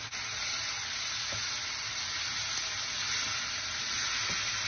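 Onion, tomato and spice-powder masala sizzling in oil in a non-stick frying pan as it is stirred with a wooden spatula.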